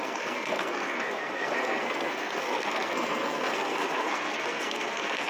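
Station platform noise beside a standing Deutsche Bahn double-deck train with its doors open: a steady rumble and hiss, with a few short clicks and a faint high tone that pulses briefly about half a second in.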